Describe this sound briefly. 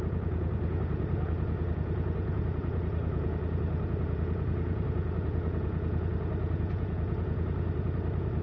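A vehicle engine idling steadily while stationary, a constant low hum with no revving.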